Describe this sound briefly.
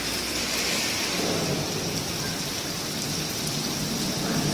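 Heavy rain pouring onto wet paving and a lawn, a steady hiss of downpour.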